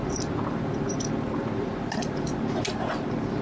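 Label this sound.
magazine loading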